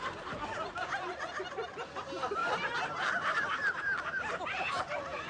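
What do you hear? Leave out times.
A crowd of passengers laughing together, many voices overlapping in chuckles and loud cackles.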